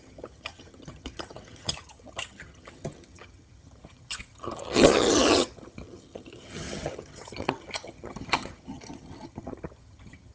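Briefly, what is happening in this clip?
Close-miked eating sounds of chicken in curry gravy being eaten by hand: irregular chewing, biting and wet mouth smacks as meat is pulled off the bone.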